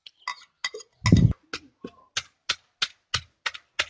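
A spoon scrapes and taps the last soaked glutinous rice from a bowl into a stone mortar. About one and a half seconds in, a wooden pestle starts pounding the rice, at a steady rate of about three strokes a second.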